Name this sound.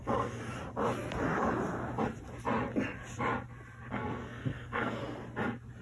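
dog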